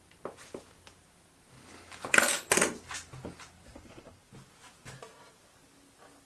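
Small metal workshop tools being handled: a few light clicks, then a brief metallic clatter about two and a half seconds in, followed by scattered small knocks.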